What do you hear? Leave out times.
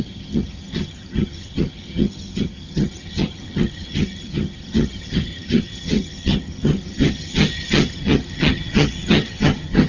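LMS Ivatt 2MT 2-6-0 two-cylinder steam locomotive working a freight train, its exhaust beating rapidly and evenly from the chimney.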